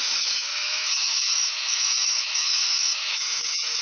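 Angle grinder grinding the steel jigging tabs of an axle truss: a steady, high-pitched whine over a dense hiss of the disc on metal, with one brief break near the end.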